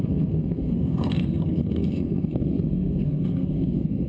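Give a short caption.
Sport bike engine idling steadily, with a couple of sharp clicks.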